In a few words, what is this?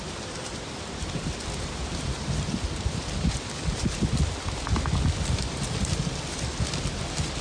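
sheep hooves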